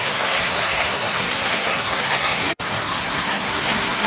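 Small, shallow stream rushing and splashing over rocks and pebbles: a steady running-water sound, with a momentary cut-out about three seconds in.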